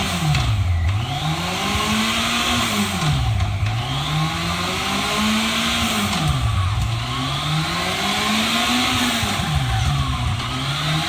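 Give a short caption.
2008 Yamaha FJR1300 motorcycle engine, an inline-four, first heard running on the road. After a short break it runs on a shop lift, revved up and down repeatedly during an engine and transmission check.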